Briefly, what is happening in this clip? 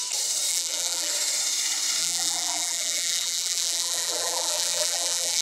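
Cordless rotary tool spinning a brass wire wheel against a steel lathe chuck and its jaws to strip rust: a steady high whine with a scratchy brushing noise.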